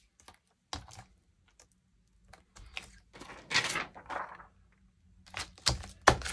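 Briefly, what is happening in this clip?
Clear photopolymer stamps being pressed back onto their plastic storage sheet and the sheet handled.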